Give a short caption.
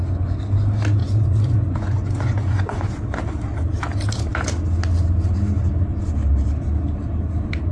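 An old folded paper leaflet being handled and unfolded: rustling and crinkling with small clicks and taps, over a low steady hum.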